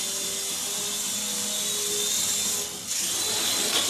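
Micro coaxial electric RC helicopter (Happy Cow Eidolon 777-575) in flight: its tiny electric motors and twin rotors whirring steadily. The sound drops off briefly about three seconds in, then picks back up.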